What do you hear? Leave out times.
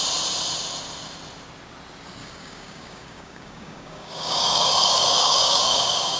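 A person breathing audibly in time with deep hand pressure on the abdomen during a chi abdominal massage.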